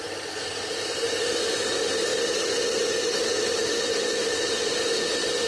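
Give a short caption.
Stainless steel electric kettle heating water.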